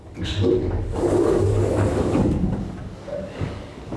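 Elevator doors opening on arrival at a floor: a mechanical sliding and rattling with a low hum that lasts about two seconds, then trails off.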